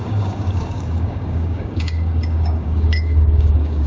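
A few short, sharp clinks of ceramic cups and saucers, two of them ringing briefly, over a steady low hum.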